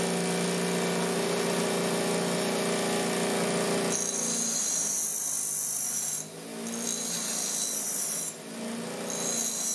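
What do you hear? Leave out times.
A 6-inch Harbor Freight bench grinder with a freshly fitted wheel grinding steel in repeated passes. Each pass is a high, hissing rasp, broken by short pauses when the work is lifted.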